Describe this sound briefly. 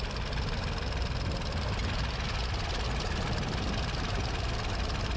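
The 2.6-litre three-cylinder diesel engine of a 1959 Nuffield Universal 3 tractor runs steadily under load while pulling a two-furrow trailed plough.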